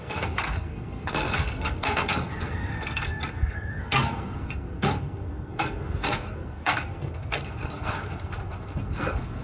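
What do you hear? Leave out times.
Irregular knocks and clicks of hands-on roofing work, handling and fixing metal roofing.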